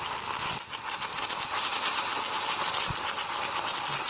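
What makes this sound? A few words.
smoke bomb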